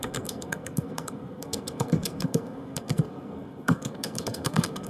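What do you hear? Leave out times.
Typing on a computer keyboard: quick runs of key clicks in irregular bursts, broken by short pauses, as a couple of lines of text are typed.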